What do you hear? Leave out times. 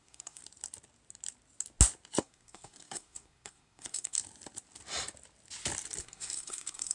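Plastic shrink wrap being slit with a pocketknife and pulled off a Blu-ray case.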